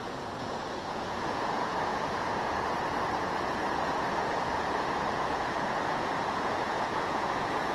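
Steady rush of a shallow creek riffle, water tumbling over rocks, growing a little louder about one and a half seconds in.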